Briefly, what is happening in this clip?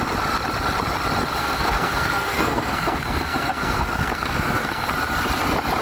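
Motorcycle engine running steadily on a climb up a steep mountain road, with a constant high whine over it and heavy wind rumble on the microphone.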